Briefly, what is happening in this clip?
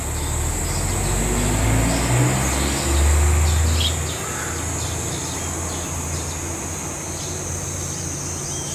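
Short scattered chirps of red-rumped swallows at their mud nest over a steady high insect drone.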